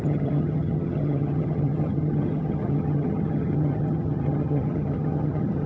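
Cabin noise of a jet airliner in flight: its turbofan engines and the rushing air make a steady, loud low rumble with a faint even hum in it.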